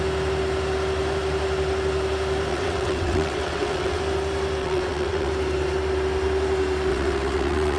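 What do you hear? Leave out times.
Bobcat S185 skid steer's diesel engine running steadily while it drives its concrete mixer attachment.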